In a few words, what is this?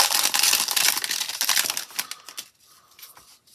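card pack wrapper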